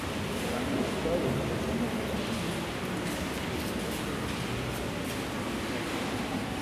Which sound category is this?
Soundscapes > Indoors